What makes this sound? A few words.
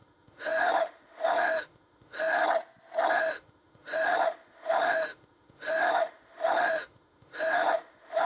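person vomiting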